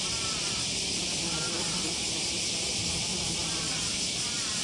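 Bembix sand wasp buzzing in low flight over sand, a low hum that comes and goes, over a steady high hiss.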